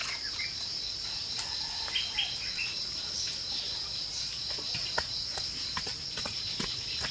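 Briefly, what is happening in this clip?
Steady high-pitched drone of insects (crickets or cicadas), with scattered short clicks and taps and a few brief bird chirps.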